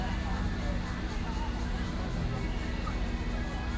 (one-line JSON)
{"title": "Ministry of Education, Taiwan - Protest", "date": "2015-07-05 18:19:00", "description": "Protest march, High school students in front of the Ministry of Education to protest the government illegal", "latitude": "25.04", "longitude": "121.52", "altitude": "13", "timezone": "Asia/Taipei"}